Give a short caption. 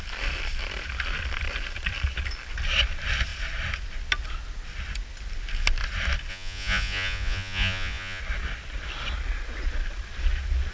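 Skis scraping and crunching over chopped-up snow, with several sharp clicks, over a steady low rumble of wind on the camera microphone.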